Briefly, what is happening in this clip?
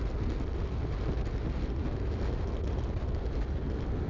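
Wind buffeting a handlebar-mounted GoPro Hero5 Black's microphone while a road bike descends at around 26 to 34 mph: a steady, deep rushing noise.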